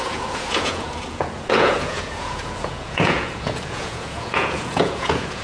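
Mercedes-Benz GLA 200's plastic engine cover being pulled up and off its mounts: a series of sharp knocks and pops as it comes free, the loudest a little past one and a half seconds in.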